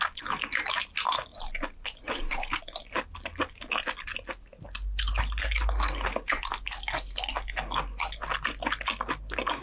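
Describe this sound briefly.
Close-miked chewing and crunching of raw gizzard shad sashimi, eaten bones and all; the small soft bones crunch between the teeth.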